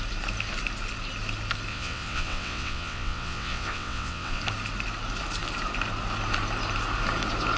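Wheelchair rolling along a brick-paved sidewalk, its wheels clicking and rattling irregularly over the paving joints above a steady hum and whine. A louder rushing noise builds over the last two seconds.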